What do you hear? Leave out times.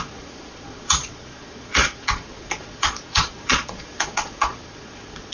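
Typing on a MacBook Pro laptop keyboard.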